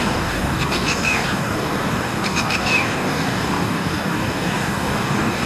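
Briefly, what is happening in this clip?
Steady road traffic noise with bird calls over it: a few short high whistles.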